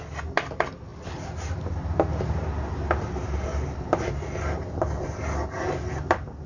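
Chalk scratching and tapping on a blackboard as a word is written, with scattered sharp clicks over a low rumble.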